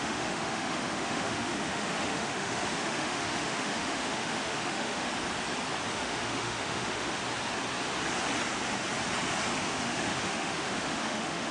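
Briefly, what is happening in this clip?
Steady rushing noise of choppy water and waves, even throughout, with a faint steady tone underneath.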